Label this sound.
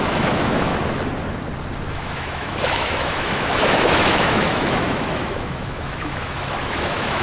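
ocean waves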